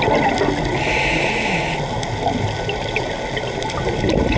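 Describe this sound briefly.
Scuba diver breathing through a regulator, heard underwater.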